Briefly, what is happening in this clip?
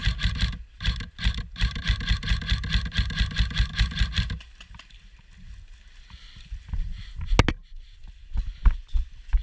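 Airsoft rifle firing on full auto in rapid clicking bursts.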